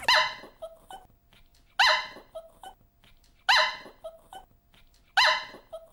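Small dog barking, four sharp barks evenly spaced about a second and a half to two seconds apart.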